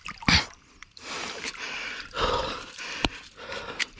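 A person breathing hard in short gasps while straining to grip a large fish at the water's edge, with a few sharp clicks and knocks from the lip grippers and tackle.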